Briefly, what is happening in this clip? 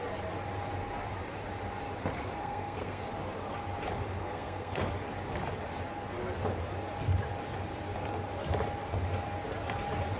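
Ambience of a cage-fighting bout in a near-empty arena: a steady hum with a high-pitched whine over it, a few short sharp thuds, and faint scattered shouted voices.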